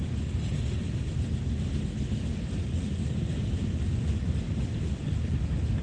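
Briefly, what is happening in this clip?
Freight train cars rolling past: loaded steel-coil cars, a covered hopper and tank cars, their steel wheels on the rails making a steady, low rumble that does not let up.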